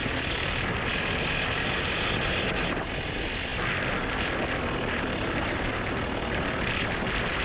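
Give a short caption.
A motor vehicle driving along: engine running with steady road and wind noise.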